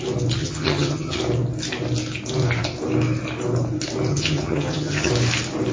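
American Staffordshire terrier puppies, about a month old, lapping and slurping soft wet food from a shared plate: a busy, irregular run of wet licks and smacks, over a low hum.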